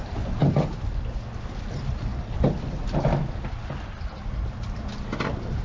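A small fishing boat on the water: a steady low rumble with wind, broken by about five sharp knocks, two close together just under half a second in being the loudest.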